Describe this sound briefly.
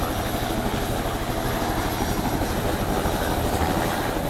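Bell 206 JetRanger-type turbine helicopter with a two-bladed main rotor spooling up on the pad and lifting off, with a high turbine whine under the rotor noise.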